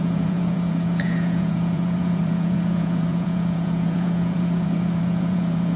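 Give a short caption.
A steady low background hum, even in level throughout.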